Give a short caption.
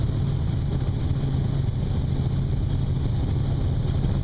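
Helicopter in steady flight, heard from inside the doors-off cabin: a constant low drone of engine and rotor mixed with the rush of wind through the open doorways.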